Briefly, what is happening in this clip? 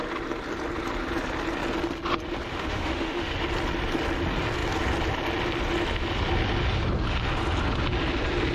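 Mountain bike being ridden along a dirt track: wind rushing over the camera microphone and tyres rolling.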